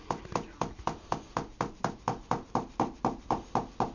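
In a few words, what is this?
patting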